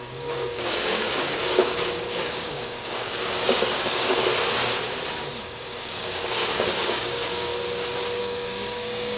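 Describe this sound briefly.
Bissell Helix Turbo upright vacuum running with a steady motor whine while sucking up confetti from carpet. A crunchy, crackling hiss of debris rattling up into the machine swells and fades as the vacuum is pushed into the pile and pulled back.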